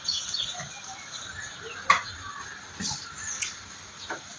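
A few sparse, light knocks and clicks of a wooden rolling pin working chapati dough on a wooden rolling board. Faint birds chirp in the background.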